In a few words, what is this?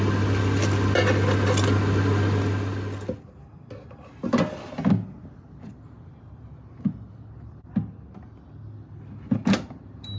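air fryer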